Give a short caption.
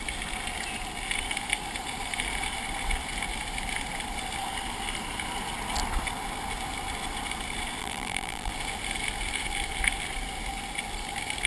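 Bicycle rolling along a gravel trail: steady tyre rumble on loose gravel with wind on the microphone, jolted now and then by bumps, and a few brief clicks.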